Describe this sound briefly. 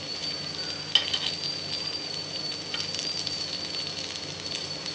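Kuzhi paniyaram batter frying in oil in the cups of a paniyaram pan: steady sizzling. A metal spoon clicks against the pan now and then as the balls are turned.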